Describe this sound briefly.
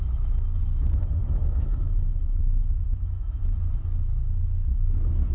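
Loud, deep film-soundtrack rumble played through a Funk Audio LFE24 Ultra subwoofer, heard in the room, with the woofer cone working hard.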